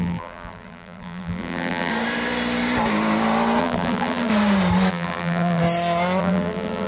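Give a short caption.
Rally car engines revving hard, the pitch climbing and dropping again and again through gear changes and lifts for corners.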